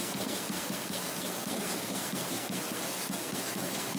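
Marker pen writing on paper: a run of short, faint scratching strokes as brackets, letters and signs are drawn.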